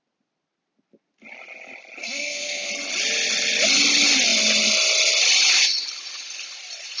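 Cordless drill driving a self-drilling toggle anchor into drywall, its threads cutting into the board. The drill starts about a second in, runs hardest from about one and a half to five and a half seconds in with its pitch wavering, then runs more lightly until near the end.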